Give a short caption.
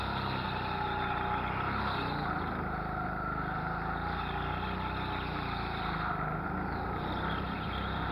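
Go-kart engine heard from on board, running continuously with its pitch rising and falling again and again as the kart speeds up and slows for the bends.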